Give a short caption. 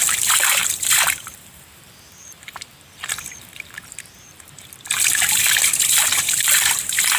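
Hands slapping and squelching wet mud and shallow muddy water at the edge of a small pit. It starts as a few faint, scattered splashes.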